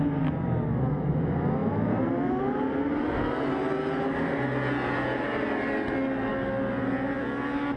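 A pack of racing sportbikes going past at high revs, many engines sounding at once, their pitches overlapping and climbing as the riders accelerate through the gears.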